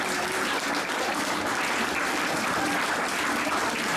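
Small audience applauding steadily, many hands clapping together.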